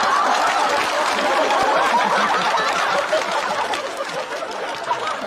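Studio audience laughing and clapping, loudest at the start and slowly dying away.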